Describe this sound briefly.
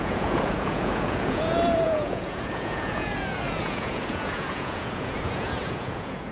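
Shallow beach surf washing and rushing in whitewater, with wind on the microphone and scattered distant children's calls and shouts.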